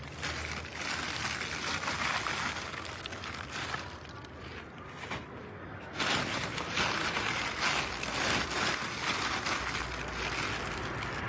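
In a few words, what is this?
plastic bags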